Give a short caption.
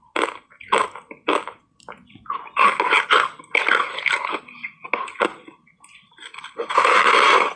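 Ice blocks coated in matcha green tea powder being bitten and chewed: irregular crisp crunches and crackles.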